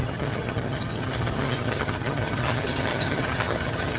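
Daikin wall-mounted air conditioner indoor unit, opened up, giving a steady low hum with a faint watery hiss. A few light handling ticks sound over it.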